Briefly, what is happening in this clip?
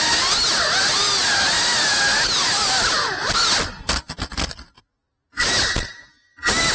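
FPV quadcopter's small electric motors whining loudly, the pitch swooping up and down as the throttle changes.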